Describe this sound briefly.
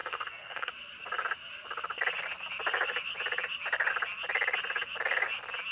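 Black-spotted frogs (Pelophylax nigromaculatus) calling.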